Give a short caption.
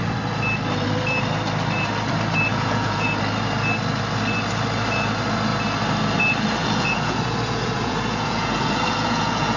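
Kubota DC-108X combine harvester running steadily as it cuts rice: a constant engine and machinery drone.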